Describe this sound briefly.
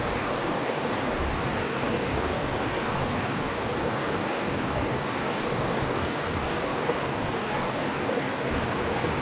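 Steady rushing, bubbling water noise from an aquarium's air-stone bubble curtain.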